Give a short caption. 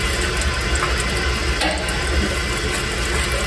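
Grain mill running steadily as it crushes malt, a constant low hum under a rustling grind, with scattered short ticks and crackles from the kernels.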